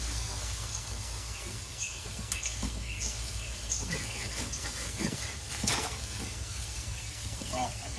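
Outdoor ambience with a low steady hum and small birds chirping in short high notes now and then, plus a few faint knocks.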